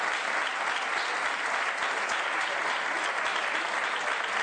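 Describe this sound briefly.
Audience applauding loudly and steadily.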